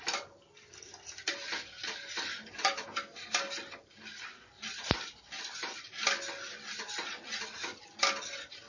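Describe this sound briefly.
A steel spoon stirring and scraping around a stainless steel pot of milk and custard.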